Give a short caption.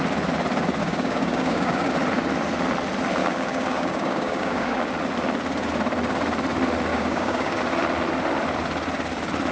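UH-60 Black Hawk helicopter's rotors and twin turboshaft engines running, fairly quiet and steady, as it flies in and sets down.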